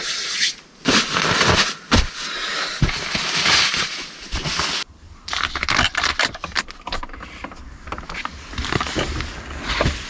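Rustling and handling noises of a person moving about and handling gear, broken by sharp knocks and clicks: a loud knock about one and a half seconds in and a quick cluster of clicks around five and a half seconds in, then quieter irregular rustling.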